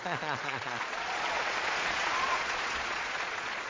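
Studio audience applauding steadily, with a person laughing over the first second.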